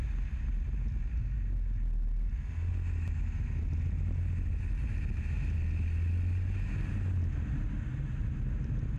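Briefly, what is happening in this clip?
Steady low rumble of road and wind noise picked up by a low-mounted camera on a moving vehicle driving in traffic.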